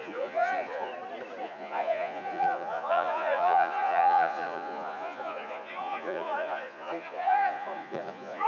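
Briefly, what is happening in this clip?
Voices calling out and talking across an outdoor football pitch, men's voices, ongoing, without clear words, with the loudest call a little after the midpoint.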